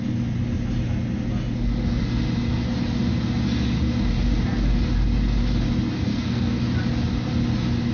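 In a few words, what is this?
machine hum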